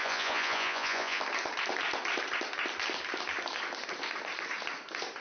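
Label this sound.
applause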